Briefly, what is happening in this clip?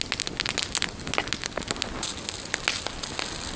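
Open wood fire crackling and popping with irregular sharp snaps.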